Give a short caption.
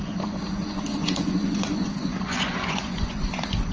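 Monkeys biting, snapping and chewing raw green bean pods, a scatter of short crisp snaps and crunches. A low steady hum runs underneath.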